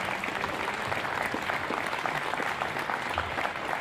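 Audience applauding: dense, steady hand-clapping from a crowd.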